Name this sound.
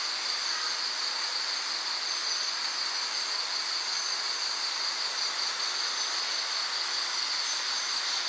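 owl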